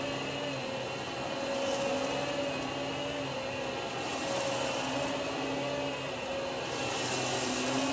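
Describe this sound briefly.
Riccar Pizzazz canister vacuum running with its motorized brush nozzle on carpet, sucking up spilled rice. A steady motor hum.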